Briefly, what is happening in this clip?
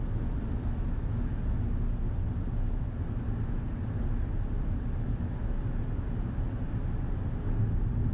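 Steady road and engine noise inside a Suzuki Hustler kei car cruising at expressway speed through a road tunnel, a constant low drone without changes.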